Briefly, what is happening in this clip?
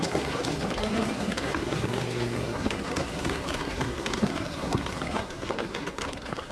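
Flock of sheep moving over stony ground: a dense patter of many hooves clicking and knocking on rocks and loose stones.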